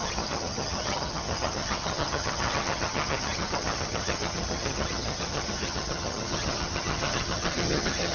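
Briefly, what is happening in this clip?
A steam locomotive working hard, its exhaust chuffing in steady beats and growing steadily louder as it approaches.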